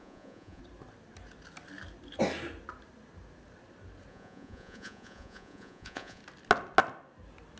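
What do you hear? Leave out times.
A knife and hands working green peppers on a plastic cutting board and over a plastic bowl, making scattered light clicks and taps.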